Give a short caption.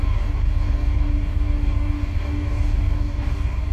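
Steady aircraft engine drone heard from aboard the aircraft: a constant low rumble with one steady hum above it, unchanging throughout and with no blast audible.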